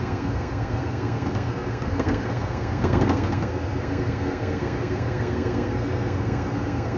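Steady low rumble of an Amtrak California Zephyr passenger car rolling along the track, heard from inside at the rear window. A brief cluster of clicks about halfway through is the loudest moment.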